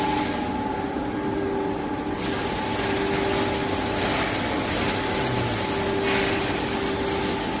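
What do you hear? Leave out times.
Officina Meccanica hot melt lamination machine running: a steady mechanical hum and hiss with constant whining tones from its drives and rollers.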